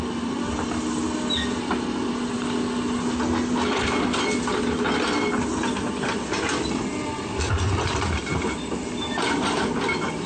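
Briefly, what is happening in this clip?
CAT 320D hydraulic excavator digging: its diesel engine runs under load with a steady whine that comes and goes. The bucket scrapes through soil and roots, with scattered knocks and clanks.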